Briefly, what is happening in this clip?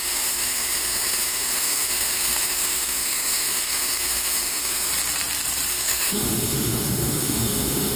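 A hand pepper mill grinding in a run of short crackling strokes.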